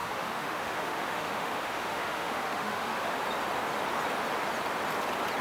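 Steady rushing outdoor background noise with no distinct events, growing slowly louder.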